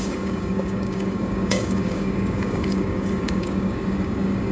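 Raw chicken thighs coated in olive oil and spices squelching as they are mixed by hand in a stainless steel bowl, with a couple of sharp clicks against the bowl, over a steady low hum.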